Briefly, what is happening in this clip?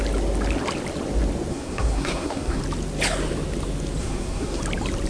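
Shallow lake water lapping and splashing.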